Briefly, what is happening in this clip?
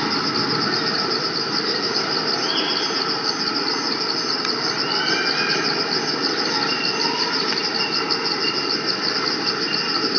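Forest insects trilling steadily at a high pitch.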